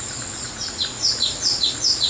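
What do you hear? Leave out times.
Birdsong played through a TV's speakers.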